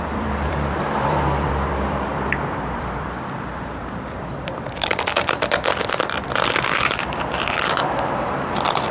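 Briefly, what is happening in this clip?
Crisp crackling skin of a deep-fried pork knuckle (crispy pata) crunching as it is bitten and chewed.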